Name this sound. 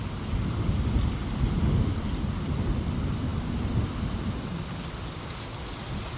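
wind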